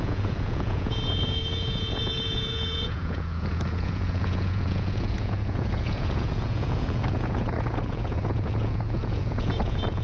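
Motorcycle engine running under wind noise on the microphone while riding. About a second in, a horn sounds steadily for about two seconds.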